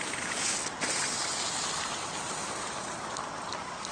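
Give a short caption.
Mountainboard wheels rolling fast over grass and crusted snow patches.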